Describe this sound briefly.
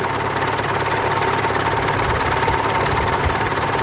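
An engine idling steadily, with a constant high-pitched hum over it.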